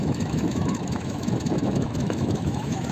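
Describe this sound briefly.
Steady rumbling noise on a moving phone's microphone, typical of wind and handling while jogging, with people's voices in the background.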